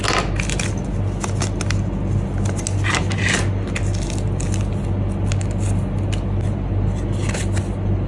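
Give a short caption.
Unboxing by hand.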